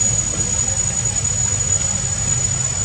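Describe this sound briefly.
Steady insect drone, a thin high tone that holds unchanged, over a constant low rumble.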